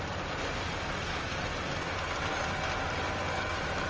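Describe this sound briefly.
BNSF mixed freight train rolling past, a steady low rumble of the cars on the rails, with rain falling.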